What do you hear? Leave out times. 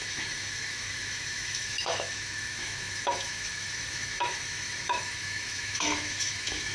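Wooden spoon knocking and scraping against a glass bowl and a stainless steel pot as washed wheat grains are tipped into hot butter and oil, about ten irregular knocks. A faint sizzle of the wet grains in the hot fat runs underneath.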